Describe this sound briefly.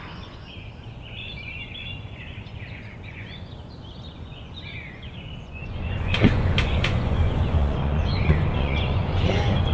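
Outdoor ambience.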